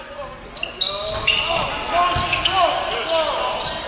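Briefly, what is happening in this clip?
Basketball game sound in a large gymnasium: players', coaches' and spectators' voices calling out and echoing in the hall, with a basketball bouncing on the hardwood court.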